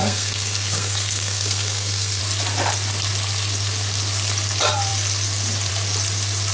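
Peppers and garlic sizzling steadily in an enamelled casserole pot on a gas hob, with two brief clicks about two and a half and four and a half seconds in.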